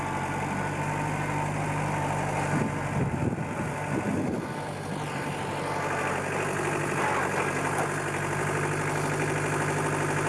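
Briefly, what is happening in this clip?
Daedong L3502 compact tractor's diesel engine running steadily.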